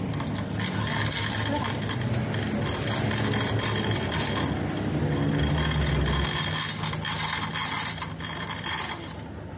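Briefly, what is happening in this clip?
Steel lifting chains clinking and rattling as they are handled, wrapped and hooked around a truck's rear-axle housing, in irregular clusters of sharp clinks.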